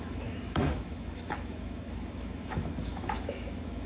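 Hands kneading ground venison and sausage seasoning in a stainless steel bowl: soft squishing, with a sharp knock about half a second in and a few lighter clicks after.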